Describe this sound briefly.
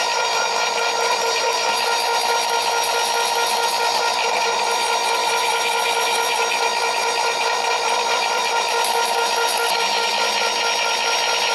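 NEMA 17 stepper motor of a wire stripping and twisting machine, turning its two-blade gripper at a steady speed: a steady whine made of several pitches that holds unchanged throughout.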